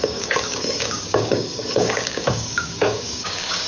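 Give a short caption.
A spoon stirring and mashing cooked dry jute leaves in a pressure cooker pot, knocking and scraping irregularly against the pot's sides and bottom.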